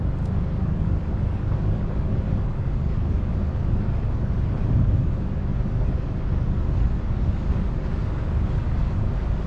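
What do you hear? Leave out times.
A boat's motor running steadily under way, a continuous low rumble with wind buffeting the microphone.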